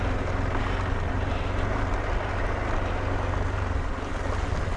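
KTM 390 Adventure's single-cylinder engine running steadily as the bike is ridden off-road over wet, muddy grass.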